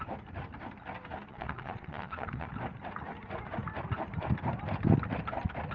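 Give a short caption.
Bull-powered gear toka (chaff cutter) running.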